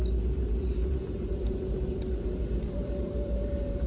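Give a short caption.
Cabin noise inside an Airbus A320neo rolling along the runway after touchdown: a steady low rumble from the wheels and airframe, with a steady engine hum over it.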